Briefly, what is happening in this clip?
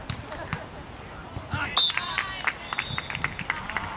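Volleyball players on a sand court shouting and calling to one another, with sharp slaps of the ball being hit during play.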